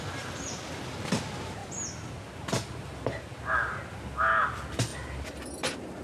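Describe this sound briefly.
Birds calling now and then, among them short caw-like calls, over scattered sharp clicks and knocks.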